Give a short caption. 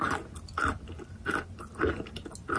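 Close-up chewing and biting of wet chalk.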